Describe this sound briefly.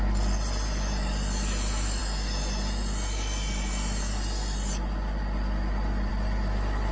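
Steel knife blank, cut from an old high-carbon band saw blade, being ground against the wheel of a motor-driven bench grinder.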